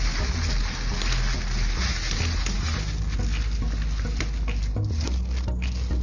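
Aluminium foil crinkling and crackling as it is crumpled and pressed by hand around a potato, over a steady low rumble.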